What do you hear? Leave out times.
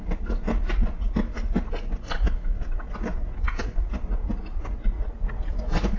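Close-miked eating sounds: biting and chewing a coated ice cream bar.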